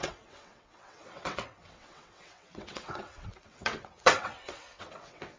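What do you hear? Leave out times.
Irregular clicks, knocks and rattles of metal tools and fittings being handled in an aluminium tool case.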